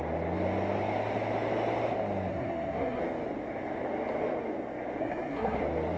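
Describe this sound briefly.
A stuck Nissan Patrol's engine is revved hard, again and again, rising and falling in pitch as it strains in deep mud against a tow line. After a sudden cut, another off-road engine revs up and down as a UAZ-469 is pulled out of the mud.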